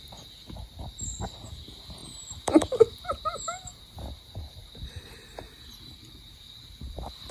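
Cats shuffling and pawing close to the microphone, with soft rustles and knocks, and a quick run of four or so short cat cries about two and a half seconds in.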